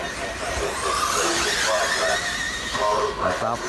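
1/8-scale nitro RC buggy engines buzzing around the track, one whine rising in pitch about a second in, with people talking over it.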